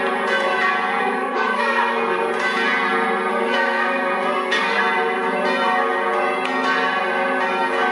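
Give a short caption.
Several large swinging church bells ringing together in a peal, a dense, steady stream of overlapping strikes over many sustained, ringing tones.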